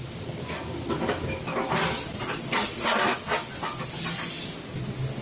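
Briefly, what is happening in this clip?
An SUV's underbody cover being handled and fitted back into place.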